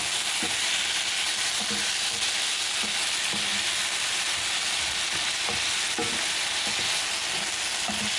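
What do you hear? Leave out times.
Beef cubes with chayote, onions and bell peppers sizzling steadily in oil in a cast iron skillet. A wooden spoon stirs them, scraping and knocking against the pan now and then.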